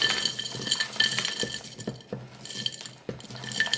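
Mixed nuts and seeds being mixed in a jar: a dense run of small clicks and rattles against the jar, which rings with a clinking note.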